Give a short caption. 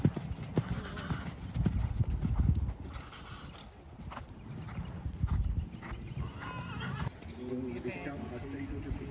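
Thoroughbred horse cantering on an arena's sand surface: repeated thudding hoofbeats.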